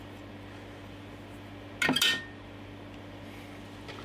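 A brief metallic clatter about halfway through, small metal parts such as screws striking a hard surface, over a steady low electrical hum.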